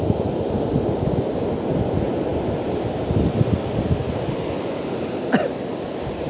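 Waves breaking on a sandy beach, with wind noise on the microphone. A single sharp click comes about two-thirds of the way through.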